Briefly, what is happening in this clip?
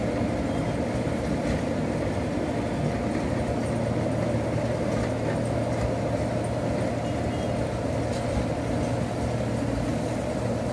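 Heavy engines of road-building machinery running steadily.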